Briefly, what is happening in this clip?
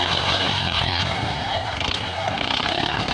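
Diesel tractor engines running under load while a front-loader tractor digs and lifts soil with its bucket.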